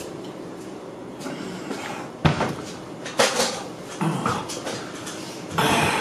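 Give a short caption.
A person sitting down on a chair and settling in: a few knocks and thuds.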